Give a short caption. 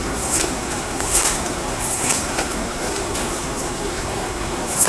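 A few faint swishes of trading cards sliding against each other as a freshly opened booster pack is gone through card by card.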